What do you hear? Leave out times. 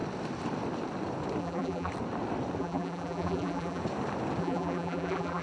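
Steady rushing of wind and road noise from a moving car, heard from beside its side window.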